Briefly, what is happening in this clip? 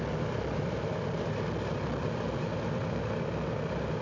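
Boeing B-29 Superfortress's Wright R-3350 radial engines and propellers running steadily at low power, a loud, even rumble that does not change.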